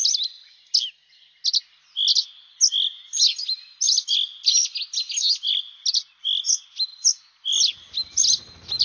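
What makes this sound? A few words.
bird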